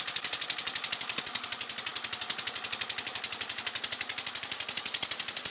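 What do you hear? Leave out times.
Petter diesel engine running a tubewell pump steadily, its exhaust giving rapid, even chugging beats, over the rush of water gushing from the 6-inch outlet pipe into the tank.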